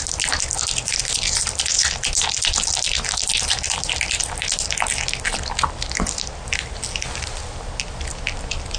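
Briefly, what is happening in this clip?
A Pomeranian chewing and crunching mouthfuls of dog-friendly dakgalbi with cheese, close to the microphone. The wet, crunchy chewing comes in three bouts with short quiet pauses between them.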